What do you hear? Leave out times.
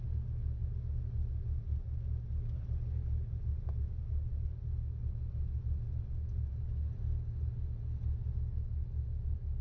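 Cockpit sound of a Cessna 402's twin piston engines during the takeoff roll and lift-off: a loud, steady, low drone.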